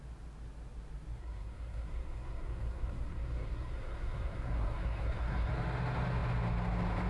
enscherange, bus line 655
A bus from the line 655 driving to Hosingen passing by on the road to Enscherange.
Enscherange, Buslinie 655
Ein Bus der Linie 655 nach Hosingen fährt auf der Straße nach Enscherange vorbei.
Enscherange, ligne de bus no 655
Un bus de la ligne 655 roulant sur la route d’Enscherange en direction de Hosingen.